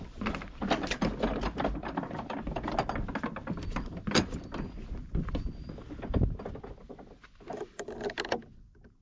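Footsteps on the wooden planks of a lakeside jetty, a string of irregular knocks from the boards underfoot, then a short louder sound just before the end.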